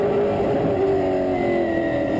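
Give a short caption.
Race car's V8 engine heard from inside the cockpit.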